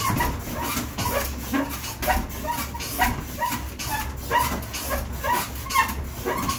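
Elliptical trainer in use: a steady rhythm of short squeaks and thumps, about two a second, over a low hum.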